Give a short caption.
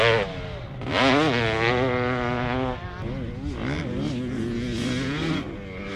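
Race-built 2006 Honda CR500's single-cylinder two-stroke engine being ridden hard, revving in several loud bursts of throttle with its pitch rising and falling, and quieter stretches off the throttle between.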